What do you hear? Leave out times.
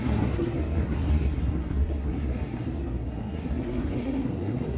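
BNSF double-stack intermodal freight train's well cars rolling past close by.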